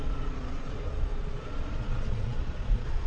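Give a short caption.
John Deere 5085M tractor's four-cylinder diesel engine running steadily under load, heard from inside the cab.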